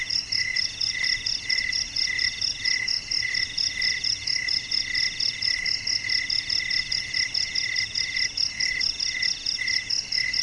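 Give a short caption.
Night chorus of crickets chirping together.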